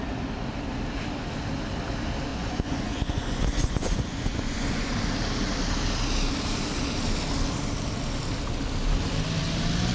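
Vintage museum trams rolling along a street behind a police escort car, with a steady low rumble of wheels and motors. A cluster of sharp clacks comes about three to four seconds in, and the rumble grows louder near the end with a faint rising whine as the column comes closer.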